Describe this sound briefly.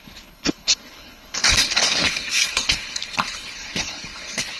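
Bare feet stepping through wet mud and over stones and leaf litter.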